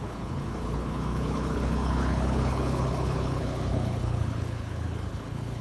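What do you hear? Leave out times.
A motor vehicle's engine passing by.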